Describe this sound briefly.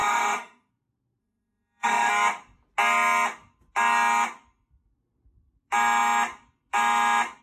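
Simplex horn strobes on a fire alarm panel's notification circuits sounding the temporal-3 evacuation signal.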